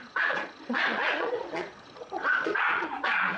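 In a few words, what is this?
dog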